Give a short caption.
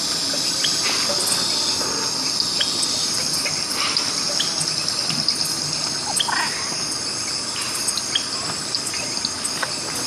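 Steady high-pitched chorus of insects at dusk, with scattered drips and a few small splashes of water.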